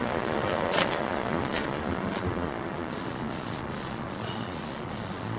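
A dry cloth rubbed by hand over a wet steel car fender, wiping the standing water off a freshly washed panel. A steady rubbing hiss, with a few light knocks in the first half and a run of brisker strokes in the second half.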